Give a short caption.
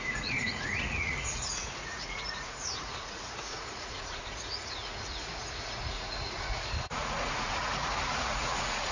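Garden birds chirping in short, gliding calls over a low outdoor rumble.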